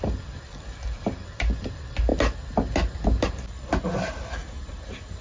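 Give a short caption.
Metal ladle knocking and scraping against an aluminium bowl as thick pudding is scooped out and spooned into glass dessert cups: an irregular string of sharp clinks with a couple of short scrapes.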